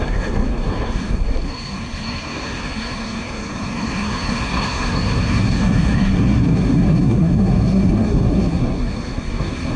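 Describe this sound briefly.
Fighter jet engines at taxi power: a high, steady whine with a slowly wavering tone beneath it, over a rushing roar. The sound shifts abruptly a few times as different jets are heard.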